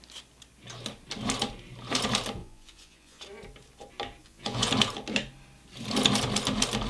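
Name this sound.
sewing machine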